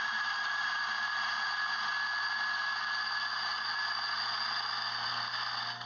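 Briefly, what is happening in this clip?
DF64 Gen 2 single-dose flat-burr coffee grinder with an AC motor, running and grinding beans into a dosing cup: a steady motor hum under the gritty rattle of beans going through the burrs.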